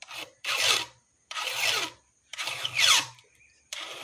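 Flat file rasping across a chainsaw chain's depth gauges to lower them: three firm strokes about a second apart, then a lighter stroke near the end.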